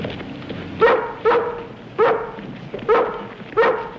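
A rough collie barking five times in short, sharp barks over about three seconds.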